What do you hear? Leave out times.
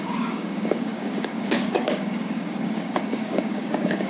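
Needle-nose pliers clicking and scraping as they grip and turn a small nut on the plastic base of an egg steamer, a few sharper ticks scattered through, over a steady low hum.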